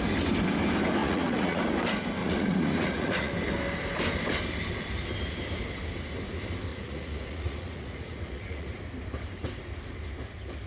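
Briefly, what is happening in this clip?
Container wagons of an intermodal freight train rolling past close by, their wheels clattering rhythmically over rail joints.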